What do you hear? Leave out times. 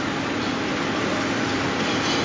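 A few soft taps as a metal spoon and fingertips set grapes on a ceramic plate.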